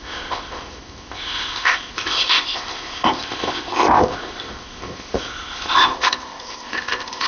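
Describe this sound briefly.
Scattered knocks and metallic clinks of tools being handled on a steel-topped workbench.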